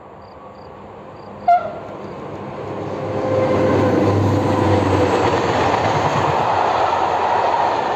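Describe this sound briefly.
Freight train of flat wagons approaching and passing.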